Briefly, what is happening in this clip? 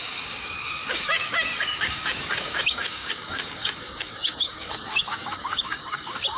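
Domestic chick peeping.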